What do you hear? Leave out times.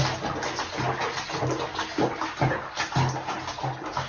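Water sloshing and splashing in a basin as a cat sits and moves in it during a bath, with irregular small splashes and drips.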